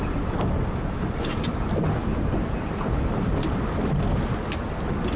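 Wind rumbling on the microphone and small waves slapping against the hull of a small boat, with a few soft thuds and light ticks.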